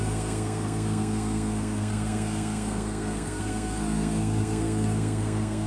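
Boat engine running steadily underway, a low even hum with a light hiss of water and air.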